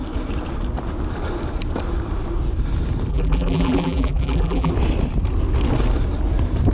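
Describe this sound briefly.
Wind buffeting the action camera's microphone over the rumble of knobby tyres on a dirt trail, with the frequent rattles and knocks of a Santa Cruz mountain bike descending at speed.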